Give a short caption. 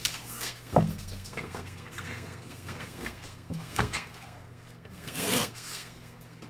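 Sealed cardboard box being opened by hand: knocks and scrapes of the box with two long stretches of tearing and rustling as packing tape is cut and pulled, and scattered clicks.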